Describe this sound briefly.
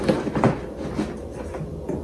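Scattered light clicks and knocks of plastic parts being handled as the handle and power cable of a Sun Joe electric lawn mower are fitted together during assembly.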